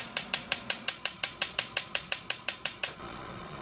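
Kitchen knife chopping rapidly on a wooden cutting board, about six strikes a second, stopping about three seconds in. A steady hiss follows near the end.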